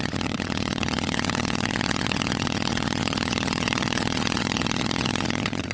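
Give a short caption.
Harley-Davidson Forty-Eight's air-cooled 1200 cc V-twin running through a Vance & Hines aftermarket exhaust, holding a steady engine speed.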